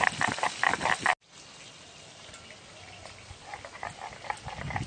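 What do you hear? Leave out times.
Fish pieces frying in hot mustard oil in a karai.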